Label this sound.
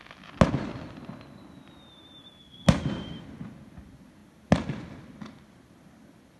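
fireworks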